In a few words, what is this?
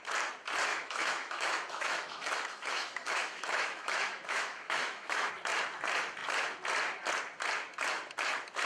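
applause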